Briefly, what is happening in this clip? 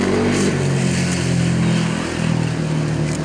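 Speedway bike's 500cc single-cylinder engine running as it laps the track.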